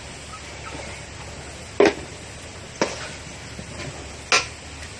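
A ladle knocking against a cooking pot three times: sharp knocks about two seconds in and again near the end, with a lighter one between.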